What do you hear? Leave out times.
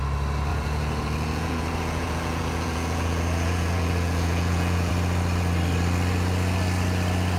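Diesel engine of an old Caterpillar wheel loader fitted with a dozer blade, running under load as it pushes dirt.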